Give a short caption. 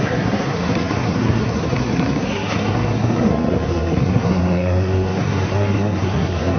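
Road traffic on a busy city avenue: cars, taxis and trucks running past in a steady wash of engine and tyre noise.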